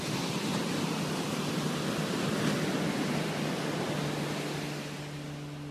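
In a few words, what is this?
ocean surf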